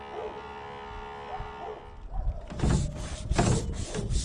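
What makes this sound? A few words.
scrub brush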